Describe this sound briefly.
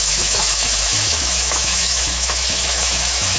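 Sliced onions sizzling in hot oil in a nonstick pot, being lightly fried while a wooden spatula stirs them. The spatula taps and scrapes against the pan now and then.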